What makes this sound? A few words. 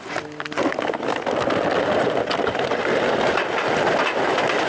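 charcoal briquettes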